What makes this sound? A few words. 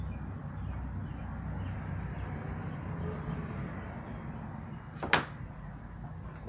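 knock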